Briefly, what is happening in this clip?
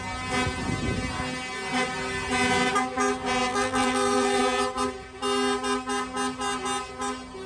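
Lorry air horns sounding at a steady pitch almost without pause, broken by short gaps, as lit-up Scania G540 tractor units drive past.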